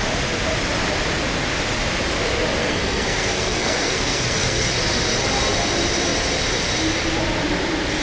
Avenue du Rock’n’Roll, Belval, Esch-sur-Alzette, Luxemburg - shopping center walk
Esch-sur-Alzette, Belval, walking in a shopping center, it has just opened, only a few people are around
(Sony PCM D50, Primo EM172)